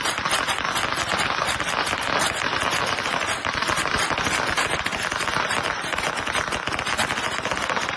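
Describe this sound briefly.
Chinese New Year fireworks crackling: a dense, unbroken run of rapid pops that holds steady in loudness.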